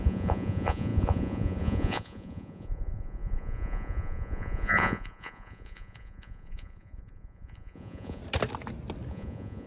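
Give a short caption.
A hammer striking a rounded rock nodule held against shale.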